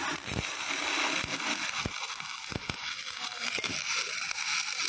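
Shielded metal arc (stick) welding with an E6013 electrode on a carbon-steel pipe-to-flange joint: the arc crackles and sizzles steadily, broken by scattered sharp pops and snaps.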